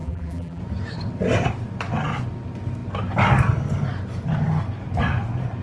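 Dogs play-fighting, giving about five short growls and yips from a second in.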